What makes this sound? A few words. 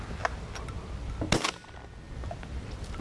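shotgun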